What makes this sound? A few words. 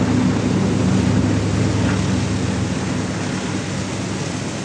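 jet engine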